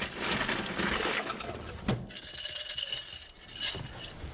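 Ice cubes rattling and clinking as they are scooped out of a cooler into a cup, with a sharp click about two seconds in.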